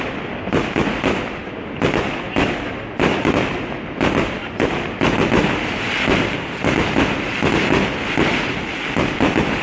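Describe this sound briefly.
Aerial fireworks display.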